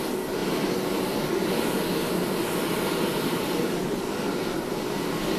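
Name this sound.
hair styling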